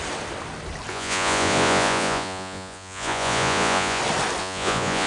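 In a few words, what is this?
ocean waves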